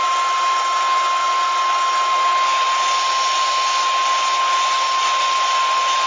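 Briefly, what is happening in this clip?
Belt sander running while a metal piece is ground against its abrasive belt: a steady machine whine over a rasping hiss.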